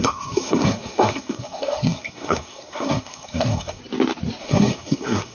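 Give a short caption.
Close-up chewing and crunching of soaked clay-pot pieces in the mouth.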